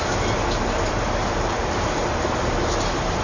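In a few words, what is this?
background noise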